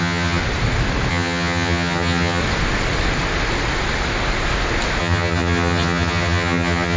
Taipei, Taiwan - Before the coming storm
Before the coming storm, Sony PCM D50 + Soundman OKM II